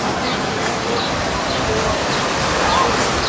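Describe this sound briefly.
Beach ambience: a steady wash of wind and surf.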